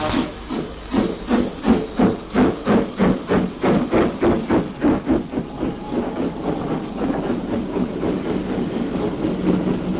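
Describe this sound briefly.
Steam locomotive chuffing.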